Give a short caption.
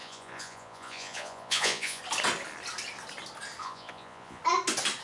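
Toddler splashing bath water with his hands in a bathtub.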